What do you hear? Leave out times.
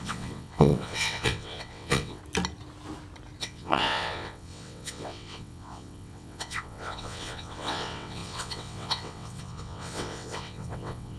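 Chopsticks clicking and scraping against ceramic plates while noodles are eaten, in many short irregular clinks.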